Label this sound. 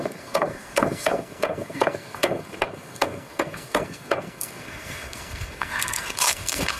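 cleaver chopping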